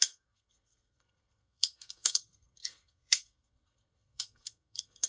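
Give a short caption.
Benchmade Freek 560 folding knife with carbon fibre handles, its blade flicked open and snapped shut again and again: about two dozen sharp metallic clicks at uneven intervals, often in quick pairs, as the AXIS lock engages and releases.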